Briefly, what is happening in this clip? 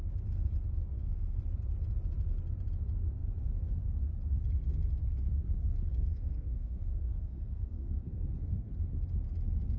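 Steady low rumble of a moving car heard inside the cabin: engine and tyres on an unpaved gravel road, with a faint engine tone that drifts slightly up and down.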